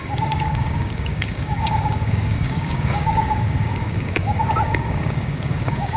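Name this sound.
bird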